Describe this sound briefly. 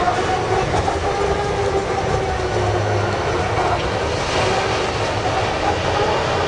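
Large mining haul truck running under load as it climbs a haul road: a steady, loud engine drone with a held whine over a low rumble.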